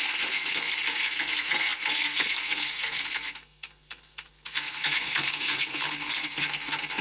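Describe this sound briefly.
Bowl gouge roughing a large out-of-round section of green wood spinning on a wood lathe: a loud, continuous rattling cut, as the tool bites in and out of the uneven surface.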